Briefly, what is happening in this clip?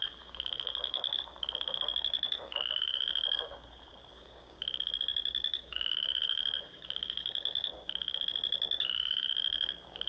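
A frog calling over and over.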